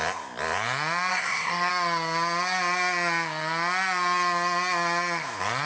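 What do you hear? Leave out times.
Stihl MS 180 two-stroke chainsaw running at high revs as it cuts into the trunk of a sengon tree, its pitch dipping again and again as the chain loads up in the wood.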